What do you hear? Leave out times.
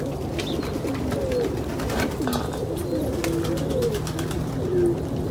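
Domestic fancy pigeons cooing continuously, several birds overlapping in low, rolling, warbling calls, with a few short clicks in between.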